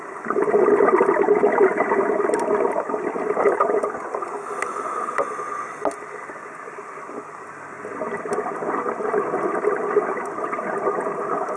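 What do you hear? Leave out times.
Scuba diver breathing underwater through a regulator.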